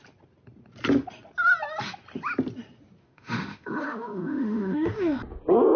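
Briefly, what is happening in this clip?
Small dog growling and snarling.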